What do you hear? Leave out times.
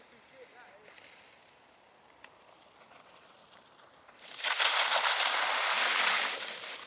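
Mountainboard and rider sliding through wet slush.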